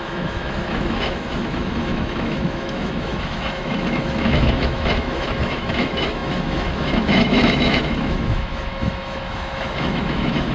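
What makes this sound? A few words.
track loader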